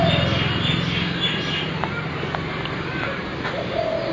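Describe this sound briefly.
A dove cooing in short low calls several times, with small birds chirping faintly.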